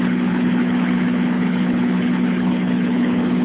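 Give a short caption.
Piston engine and propeller of a high-wing light aircraft heard from inside the cabin in flight: a loud, steady drone with two strong low hums and a hiss above them.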